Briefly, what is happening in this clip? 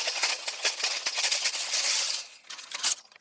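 Raw dried pani poori discs poured from a plastic packet into a steel bowl: the packet crinkles and many small, hard pieces clatter onto the metal.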